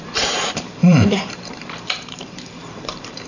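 A sharp hissing breath, then a short vocal groan falling in pitch, from someone reacting to the heat of very spicy noodles. A few light clicks of utensils follow.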